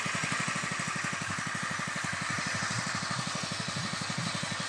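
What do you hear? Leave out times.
Small engine of a fish-feed pellet machine running steadily with a rapid rattling beat.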